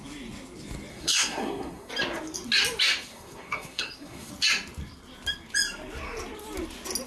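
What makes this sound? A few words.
puppy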